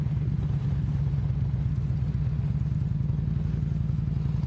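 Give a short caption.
A motorcycle trike's engine running steadily under way, heard from the pillion seat.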